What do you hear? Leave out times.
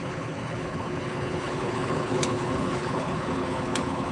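LeBlond Regal servo-shift engine lathe running under power, its spindle turning: a steady, smooth hum of the headstock gearing with a few steady tones in it. A few short sharp clicks sound scattered through.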